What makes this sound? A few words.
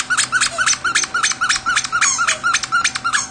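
squeaky toy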